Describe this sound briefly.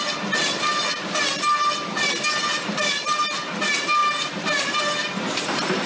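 Lumber conveyor line with an automatic label applicator running, boards passing fast.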